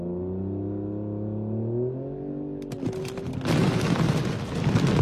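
Ford pickup truck engine revving, its pitch climbing over about three seconds. Then the truck's spinning wheels fling mud in a loud, dense spray of noise.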